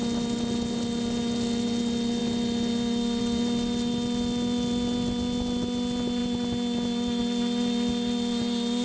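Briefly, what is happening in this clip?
Electric motors and propellers of a multirotor drone humming steadily at one pitch.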